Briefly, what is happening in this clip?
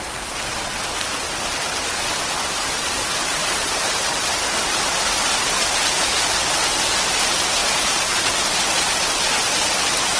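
Steady rain.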